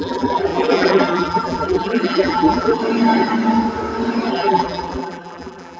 Sound effects > Vehicles
city tram
A tram driving by
tram, tramway, transportation, vehicle